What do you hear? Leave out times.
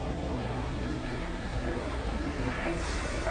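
Loud, steady drone of a jump plane's engine and propeller in the cabin, mixed with wind rushing through the open door.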